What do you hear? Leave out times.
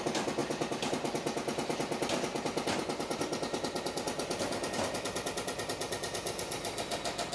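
Mini excavator's hydraulic breaker hammering concrete with rapid, evenly spaced blows over the machine's engine hum.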